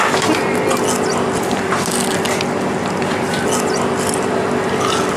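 Close-up chewing and crunching of crispy fried chicken skin: wet mouth sounds with scattered sharp crackles, the sharpest just after the start. A steady faint hum sits underneath.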